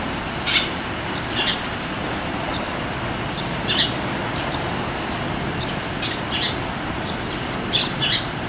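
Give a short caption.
Small birds chirping in short, sharp calls, one at a time or in quick little clusters, scattered over a steady low background hum.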